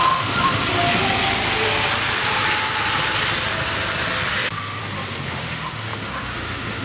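A school bus and a pickup truck driving past on a dusty road: a steady rush of engine and tyre noise with a low hum. About four and a half seconds in it drops abruptly to the quieter engine of a school bus passing.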